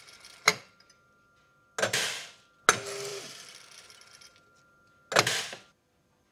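FOSS Infratec grain analyser running a wheat sample to measure its moisture. Its mechanism works in about five short bursts of whirring and clicking, with two sharp clicks.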